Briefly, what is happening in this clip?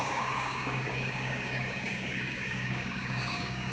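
Natural-gas paratransit minibus engine idling with a steady low hum.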